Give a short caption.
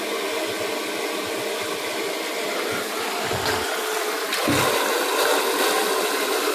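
Steady rushing, hissing water noise.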